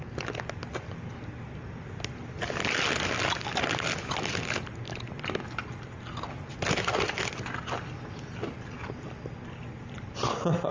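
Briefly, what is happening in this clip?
Afghan hound puppy crunching and chewing a hard dog treat, in two short crunchy spells.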